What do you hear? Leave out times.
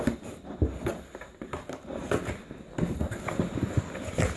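A Staffordshire Bull Terrier and a Bengal kitten wrestling in a cardboard box: irregular scratching, scuffling and knocks of paws and bodies against the cardboard.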